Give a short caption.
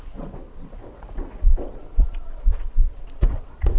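Close eating sounds: chewing and mouth noises with fingers working rice on a steel plate, broken by a string of irregular low thuds.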